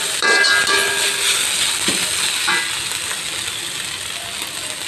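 Metal spatula scraping and knocking against a wok while a sardine and egg filling is stirred, over a steady sizzle of frying. There is a ringing scrape about half a second in and a few more knocks in the next couple of seconds, then mostly the sizzle, getting quieter toward the end.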